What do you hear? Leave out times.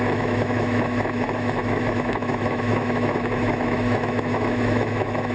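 1979 Kawasaki Invader 440 snowmobile's two-stroke engine running at a steady cruise, with track and running noise.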